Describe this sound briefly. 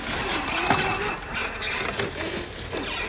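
Electric motor and geared drivetrain of an RC scale crawler truck whining, the pitch rising and falling with the throttle.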